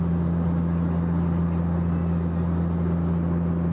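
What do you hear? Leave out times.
Turboprop airliner's engines and propellers droning steadily: a constant low hum carrying a strong, unchanging deep tone.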